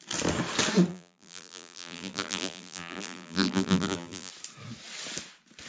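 Cardboard shipping box scraping and bumping on a wooden table as it is pulled over, loudest about a second in. Then a run of clicks and rustling as the packing tape is slit open with a knife.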